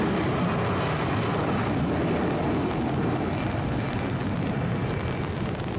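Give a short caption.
Jet airliner on the runway, its engines running loud with a high whine that slowly falls in pitch, over a steady hiss of heavy rain.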